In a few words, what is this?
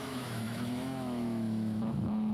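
rally car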